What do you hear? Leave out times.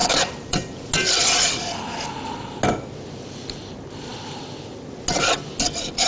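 Kitchen utensils clinking and scraping against cookware in two short spells.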